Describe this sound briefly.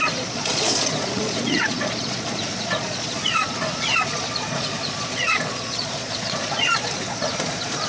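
Chickens clucking in short, irregular calls.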